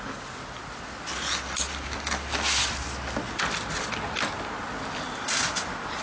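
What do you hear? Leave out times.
Desk supplies being handled on a plastic folding table: a few sharp taps and knocks as a tape roll and papers are moved and set down, with light paper rustling between them.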